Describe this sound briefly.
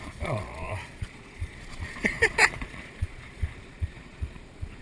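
Wind buffeting the microphone and water washing against the jetty rocks, in uneven gusts and low thumps.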